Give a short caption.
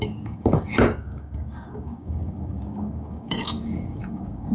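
Metal spoon clinking and scraping against a soup bowl and plate, in scattered sharp clicks and knocks, during a meal of fish soup.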